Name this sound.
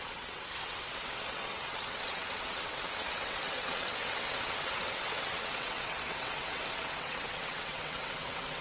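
frying food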